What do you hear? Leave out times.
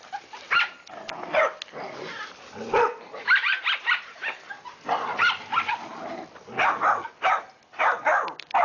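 Dogs barking and yipping in short, sharp bursts as they play-fight.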